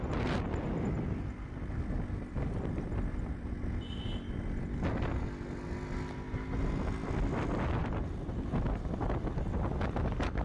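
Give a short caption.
Wind buffeting the microphone of a moving motorcycle, with its engine running underneath.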